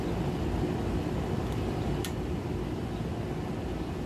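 Steady drone of an air conditioner's outdoor unit running, with a faint even hum underneath and one brief click about halfway through.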